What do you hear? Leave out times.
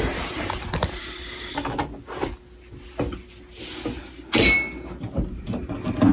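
A plastic pet carrier being handled, with rustling and light clatter.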